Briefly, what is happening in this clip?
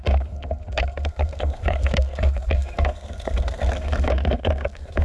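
Underwater sound picked up by a diver's camera: water churning and gurgling, with many sharp clicks and knocks as the camera is moved about.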